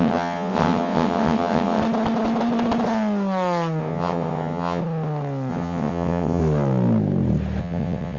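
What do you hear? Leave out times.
1993 Mitsubishi Colt 1.3's four-cylinder engine free-revving through a large single aftermarket exhaust tip.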